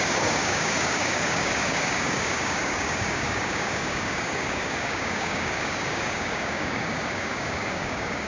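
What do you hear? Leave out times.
Surf breaking and washing up a sandy beach: a steady wash of waves.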